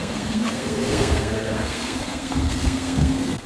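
Cabin noise of a racing trimaran at sea: a steady low hum over a rumbling hull, with a few uneven thumps.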